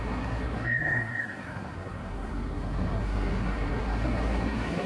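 Steady low rumble of a vehicle rolling slowly in traffic, with a short, high, slightly falling whistle about a second in.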